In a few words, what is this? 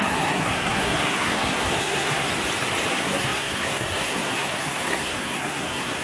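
river rapids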